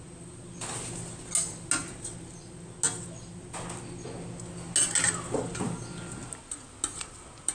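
Metal ladle scooping fish soup from a stainless steel pot, clinking against the pot's rim and sides: a handful of sharp clinks, the loudest about five seconds in.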